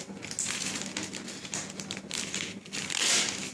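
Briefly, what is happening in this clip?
Plastic wrapping crinkling and rustling as it is handled, with a few sharp knocks.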